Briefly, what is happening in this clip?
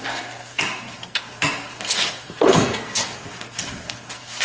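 Irregular handling sounds of hands and tools working at a wooden boat transom: scrapes, taps and knocks over a steady low hum.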